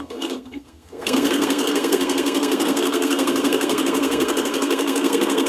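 Home sewing machine starting about half a second in and then stitching steadily at an even, rapid rate, sewing a zigzag stitch with the needle swinging left and right.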